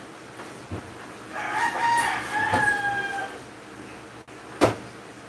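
A rooster crowing once: a drawn-out call ending on a long held note, starting about one and a half seconds in. A single sharp knock about five seconds in, the loudest sound here.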